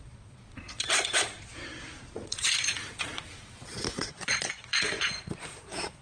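Several separate short metallic clinks and clatters from tools and engine parts being handled while the carburetor fasteners are worked on.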